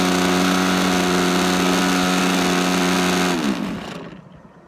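O.S. .46 two-stroke glow engine of an RC airplane running steadily; about three and a half seconds in its pitch drops and it stops within half a second as the propeller spins down.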